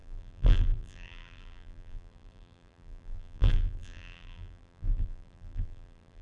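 Two heavy thuds about three seconds apart, each followed by a forceful exhale, then two lighter thumps near the end.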